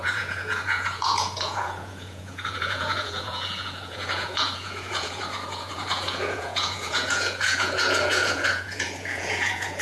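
A toothbrush scrubbing back and forth over teeth in an irregular, rapid rhythm, with a faint steady low hum underneath.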